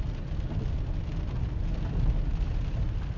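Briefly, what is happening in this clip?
Car driving through a flooded street in heavy rain: a steady low road rumble under the hiss of rain and water.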